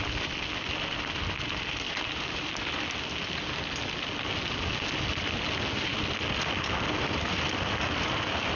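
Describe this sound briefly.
Vehicle driving on a loose gravel road.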